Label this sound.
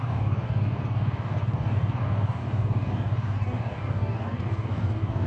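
engine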